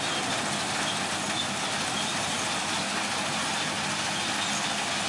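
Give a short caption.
NS 4x4 combine harvester running in the field, its engine and turning header reel and threshing machinery making a steady, continuous clatter.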